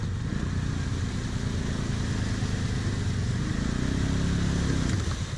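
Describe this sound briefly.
Suzuki KingQuad ATV's single-cylinder engine revving up and down in several surges as it tries to drive out of deep mud, its wheels spinning; the tow strap is getting wound around a tyre.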